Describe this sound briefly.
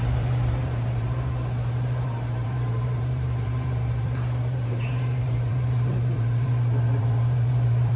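Steady low mechanical hum of commercial kitchen ventilation.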